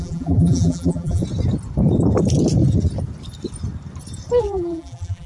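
Wind buffeting a phone microphone while cycling, in loud low rumbling gusts. About two-thirds of the way in, a single short tone falls in pitch.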